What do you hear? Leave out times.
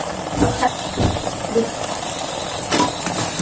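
Semolina cutlets frying in hot oil in a kadai: a steady sizzle, with a few light knocks of a wooden spatula against the pan as the cutlets are lifted out.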